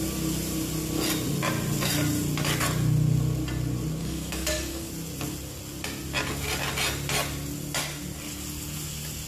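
Sliced onions and whole garlic cloves sizzling in a cast-iron skillet while being stirred with a metal spatula, which scrapes and clicks against the pan at irregular moments. The onions are cooking down toward translucent.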